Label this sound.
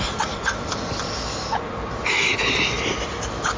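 breathing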